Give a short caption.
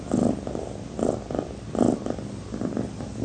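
Kitten purring faintly and steadily while being stroked, the purr swelling and fading in rhythm with its breathing.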